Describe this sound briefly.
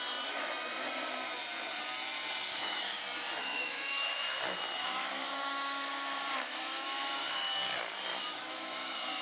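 Several radio-controlled model helicopters flying overhead. Their engines and rotors whine, several pitches at once, each rising and falling continuously as the helicopters manoeuvre.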